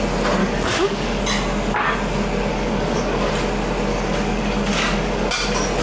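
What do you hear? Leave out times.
Ninja Foodi Max multicooker running with a steady whir and hum while cooking, with about seven short clinks and knocks of kitchenware spread through it, some with a brief ringing.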